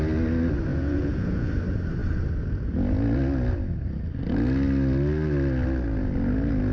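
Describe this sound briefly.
Race quad's engine heard on board at full race pace, revving hard and dropping off again and again as the throttle is opened and closed through the turns, with a few short dips where the throttle is chopped.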